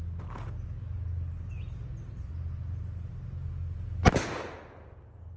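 A single shot from a Pedersoli Liegi screw-barrel black-powder derringer, fired by percussion cap, about three and a half seconds in: one sharp report with a short echoing tail.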